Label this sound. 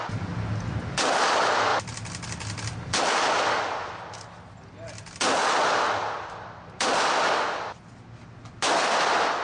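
gunshot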